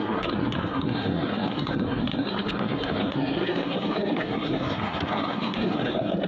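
Wind buffeting a bicycle-mounted action camera's microphone over the rolling noise of a racing pack of road bicycles, with frequent sharp clicks and one louder click about four and a half seconds in.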